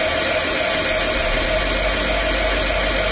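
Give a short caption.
Belt grinder running steadily with a 120-grit belt while a thin chef's knife blade is finish-ground on it freehand: a continuous grinding hiss over the machine's running noise.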